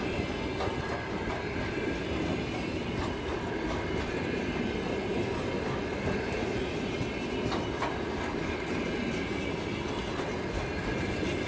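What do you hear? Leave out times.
Loaded covered hopper wagons of a departing freight train rolling past: steady rumble of the wheels, irregular clicks over the rail joints, and a faint high wheel squeal.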